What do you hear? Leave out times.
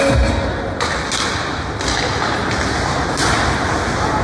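Ice hockey game heard in an indoor rink.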